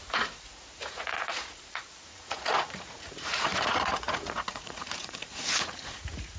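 Scattered light knocks, scrapes and crinkling rustles of handling and moving among debris, with a longer stretch of rustling about three seconds in.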